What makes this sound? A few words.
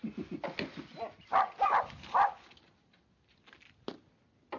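puppy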